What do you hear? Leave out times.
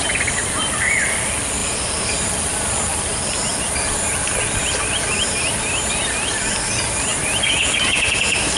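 Wild birds chirping and calling over an outdoor hiss.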